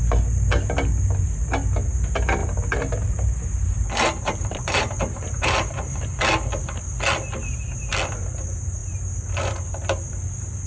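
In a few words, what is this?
hand driver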